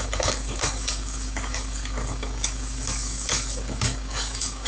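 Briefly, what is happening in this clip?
Small screwdriver tightening screws in an open laptop: scattered light metallic clicks and ticks.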